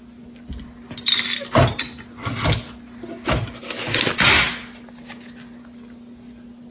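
A small keepsake chest being handled and its little drawer pulled open: a few separate knocks and clicks, the loudest a sharp click a little before halfway.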